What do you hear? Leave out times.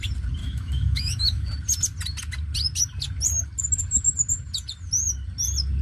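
Male Van Hasselt's sunbird (kolibri ninja) singing: a fast, continuous run of high, thin chirps and short trills.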